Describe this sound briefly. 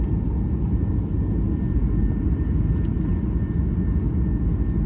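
Steady roar of jet airliner cabin noise from engines and rushing air, heard from inside the cabin on a low descent, with a faint steady whine above the deep rumble.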